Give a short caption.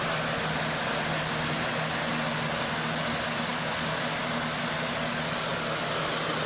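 Steady low hum with hiss.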